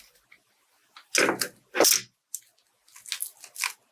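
Two sharp plastic clacks, one a little over a second in and another at about two seconds, from a hot glue gun being handled and set down on the table, followed by a few faint clicks and rustles.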